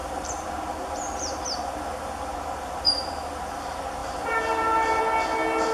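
Indian Railways WDG 3A (ALCO) diesel locomotive horn sounding one chord blast of about two seconds, starting a little past midway, from a train that is approaching. A few short bird chirps come in the first two seconds.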